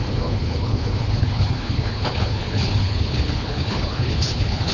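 Steady low hum and rushing air of an Airbus A330's cabin ventilation, with a few light clicks and knocks about two seconds in and near the end.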